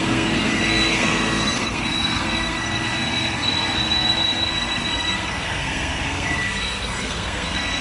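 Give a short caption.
iRobot Roomba 980 vacuuming carpet: its vacuum fan's steady high whine over brush and drive noise.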